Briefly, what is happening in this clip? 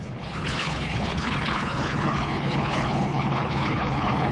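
Vought F4U Corsair's Pratt & Whitney R-2800 radial engine and propeller at power on a low flying pass.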